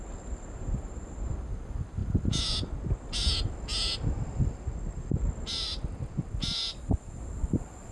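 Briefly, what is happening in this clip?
Loggerhead shrike calling from its perch.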